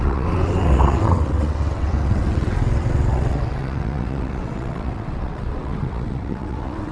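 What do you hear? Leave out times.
Road traffic.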